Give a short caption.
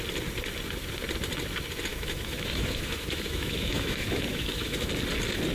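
Wheels of a dryland dog-racing rig rolling fast over a dirt and gravel track, with wind rushing over the microphone, as a husky team pulls it along.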